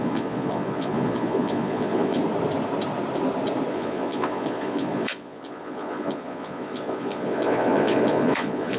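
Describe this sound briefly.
Inside a car's cabin: steady road and tyre noise with the engine's hum while driving at around 20–25 mph.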